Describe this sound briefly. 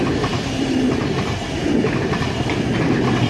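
Locomotive-hauled NS Intercity train, an NS class 186 TRAXX electric locomotive with single-deck carriages, passing at speed.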